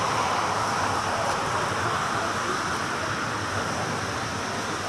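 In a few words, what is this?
road traffic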